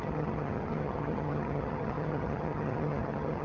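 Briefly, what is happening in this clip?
Airbus A320 cabin noise in flight: the jet engines and rushing air make a steady, even roar, mostly low, with a faint constant hum running through it.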